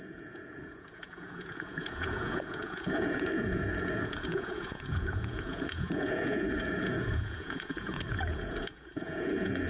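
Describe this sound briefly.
Muffled water noise picked up by a camera held underwater.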